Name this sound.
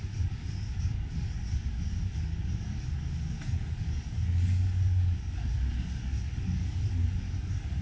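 street ambience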